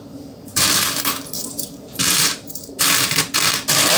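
Copper-coloured euro cent coins clinking and jingling as hands rake and pick through a pile of them in a plastic bowl. It comes in several short bursts after a quiet first second.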